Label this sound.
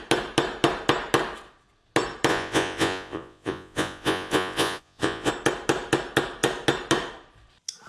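hammer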